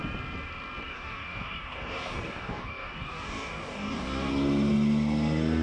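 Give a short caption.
Trek Powerfly 4 e-bike's mid-drive motor whining steadily while riding, over tyre and wind noise, with scattered clicks and rattles.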